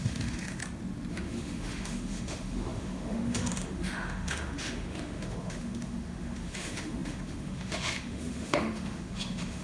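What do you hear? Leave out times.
Small blue-handled scissors snipping through a paper strip.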